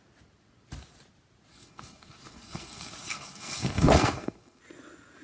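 Fabric rustling as clothes are handled and folded, with one loud thump on or near the microphone about three and a half seconds in.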